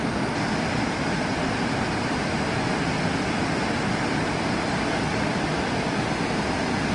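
Awash Falls on the Awash River: a steady rush of falling water.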